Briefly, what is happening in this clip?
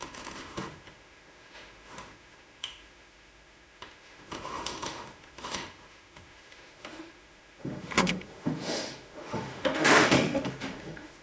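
Hand work on thin wood veneer: fingers rubbing and pressing paper tape onto the veneer, and a snap-off utility knife scoring the veneer along a steel rule.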